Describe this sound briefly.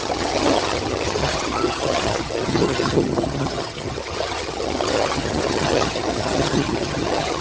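Rain and floodwater rushing and sloshing in a street, with wind buffeting the microphone.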